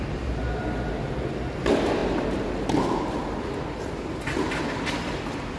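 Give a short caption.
Tennis rally.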